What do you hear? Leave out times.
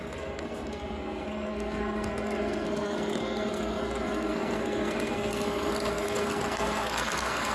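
O gauge model train running on three-rail track: a steady electric motor hum under the continuous rumble and clatter of wheels on the rails.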